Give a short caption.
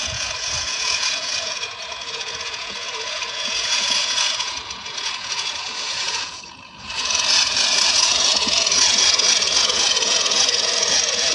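Homemade 4x4 RC crawler driving on an off-road track: its small motor and gear drivetrain running with a mechanical rattle, the level swelling and easing as it goes.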